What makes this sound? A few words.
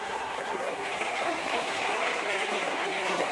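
ocean waves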